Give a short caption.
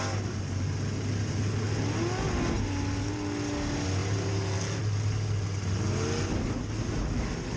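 Demolition derby car's V8 engine running loud and close, heard from inside the stripped cabin.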